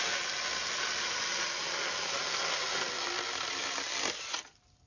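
GardenJoy 4-inch cordless electric mini chainsaw running and sawing through a dead branch about 2 inches thick, a loud, steady cutting noise that stops suddenly about four and a half seconds in. The saw chops through the branch easily.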